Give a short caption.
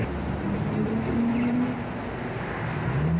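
City street traffic noise.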